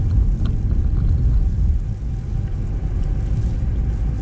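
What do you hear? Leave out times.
A car driving: a steady low rumble of engine and road noise, with a few sharp knocks scattered through.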